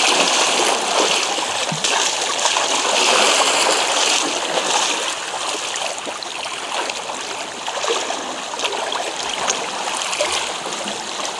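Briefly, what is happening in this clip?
Small sea waves washing in and out over a pebble shore, the water splashing and trickling among the stones and rising and falling in irregular surges.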